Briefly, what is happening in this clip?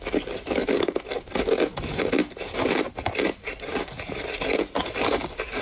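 Hard ice cubes crunching and cracking: cubes bitten and chewed, and connected cubes snapped apart, close to the microphone. A dense, continuous run of sharp cracks and crackles.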